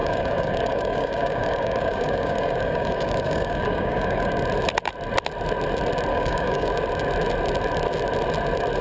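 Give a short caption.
Steady wind and road noise on a bicycle-mounted action camera riding along a paved lane, with one short jolt late on.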